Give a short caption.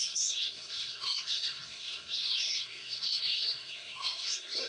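Zebra finch colony calling.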